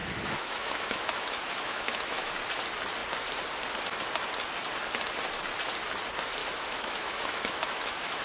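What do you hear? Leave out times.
Steady heavy rain with several low rolls of thunder.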